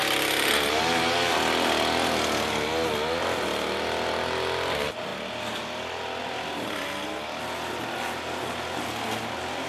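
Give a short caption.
Petrol string trimmer running and cutting grass, its engine revving up and down unevenly.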